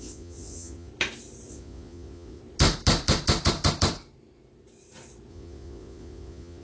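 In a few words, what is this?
bakeware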